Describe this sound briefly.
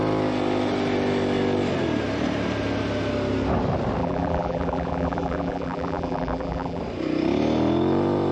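KTM 1090 Adventure R's LC8 V-twin engine, fitted with a Super Duke exhaust, being ridden hard. Its pitch climbs and drops again and again as it accelerates.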